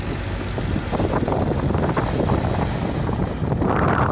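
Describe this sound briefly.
Diesel truck engines labour as a fire engine tows a stuck semi-trailer truck through deep snow, with wind buffeting the microphone.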